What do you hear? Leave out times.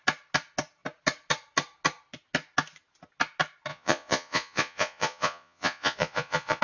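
A blade chopping into a green bamboo tube.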